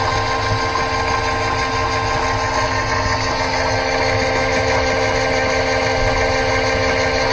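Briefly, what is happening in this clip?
7x14 mini lathe running with its add-on piston oil pump.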